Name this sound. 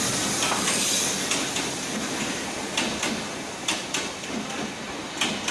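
train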